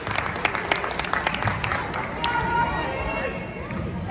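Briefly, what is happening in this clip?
Basketball game on a hardwood gym floor: a ball bouncing in a run of knocks, sneakers squeaking, and players and spectators shouting.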